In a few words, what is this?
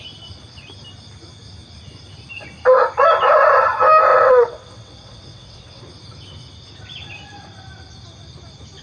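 rooster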